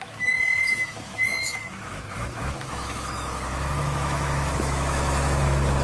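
Two short high-pitched toots about a second apart, then the diesel engine of a Mercedes-Benz Unimog snowplough truck running and growing louder as it drives slowly past, with tyre hiss on the wet road.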